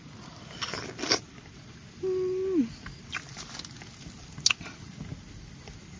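Sparse soft clicks and mouth sounds of someone tearing and eating a fresh red dragon fruit, with one short hummed 'mm' about two seconds in that holds steady and drops at the end.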